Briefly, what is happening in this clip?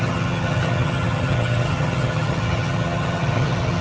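Caterpillar motor grader's diesel engine running steadily under load as it blades dirt, with a steady low hum.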